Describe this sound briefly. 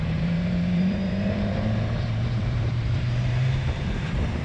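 Motorcycle engine under way.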